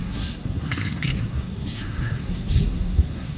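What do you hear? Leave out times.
Outdoor ambience.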